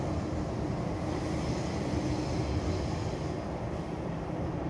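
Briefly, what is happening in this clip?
MTR M-Train metro car running through a tunnel, heard from inside the car: a loud, steady rumble of wheels and running gear.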